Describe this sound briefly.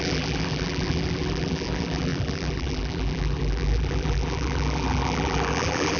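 DB class 633 diesel multiple unit pulling away and passing close by, its diesel engine running under load with the rumble of wheels on the rails.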